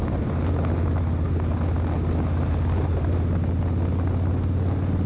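Harley-Davidson V-twin motorcycle engine running at a steady speed while riding, with a constant low exhaust note and a noisy rush of wind over it.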